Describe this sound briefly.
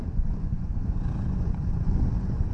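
Honda Africa Twin 1000's parallel-twin engine running steadily as the motorcycle rides along, with wind noise on the microphone.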